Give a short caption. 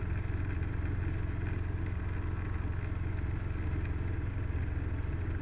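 Robinson R22 helicopter's piston engine and rotors running at a steady drone, heavy in the low end and unchanging throughout.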